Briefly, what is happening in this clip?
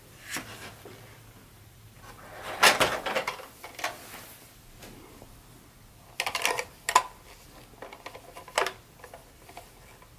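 Cardboard box and plastic packing tray being handled and unpacked: rustling, scraping and small knocks.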